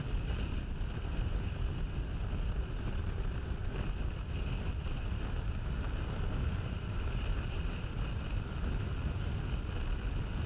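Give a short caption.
Kawasaki Ninja 500R motorcycle riding at a steady road speed, its parallel-twin engine under loud wind noise buffeting the helmet-mounted camera's microphone.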